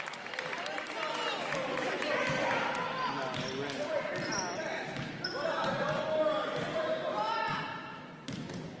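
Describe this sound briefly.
A basketball being dribbled and bouncing on a hardwood gym floor, with shouts and chatter from players, coaches and spectators echoing around the gym.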